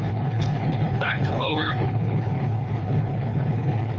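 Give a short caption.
Steady drone of a John Deere S700 series combine's engine held at high idle, heard from inside the cab while the feeder house raise speed calibration runs.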